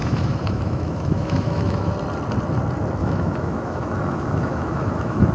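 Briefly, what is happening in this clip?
Wind buffeting the microphone while riding a Rad Power Bikes RadRunner electric bike along a paved road.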